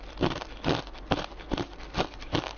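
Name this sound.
ice crunching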